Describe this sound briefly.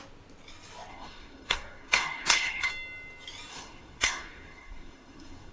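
Steel spoon stirring thick spinach gravy in a metal kadhai, scraping and knocking against the pan's side.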